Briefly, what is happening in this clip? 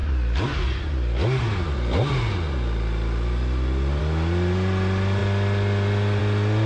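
Stock 2022 Suzuki Hayabusa's inline-four on its factory exhaust, idling steadily while still cold from a cold start.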